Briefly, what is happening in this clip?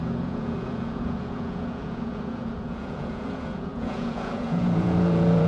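Peugeot 205 XS's carburetted four-cylinder engine pulling under acceleration, its revs climbing several times between stretches of steady running.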